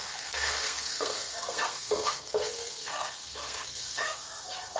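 Wooden spatula stirring and scraping whole karonda berries and spice powders around a hot oiled nonstick pan, with the oil sizzling underneath. Irregular scrapes and light knocks of the spatula over a steady frying hiss, as the masala is mixed into the berries.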